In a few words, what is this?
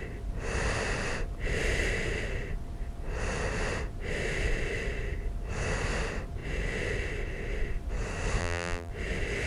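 breathing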